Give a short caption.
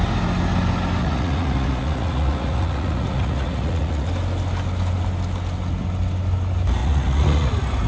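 Heavy trucks' diesel engines running with a steady deep rumble, and truck horns tooting over them.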